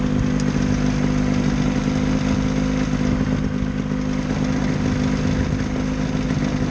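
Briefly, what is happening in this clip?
Pterodactyl Ascender II ultralight's engine and propeller running in flight.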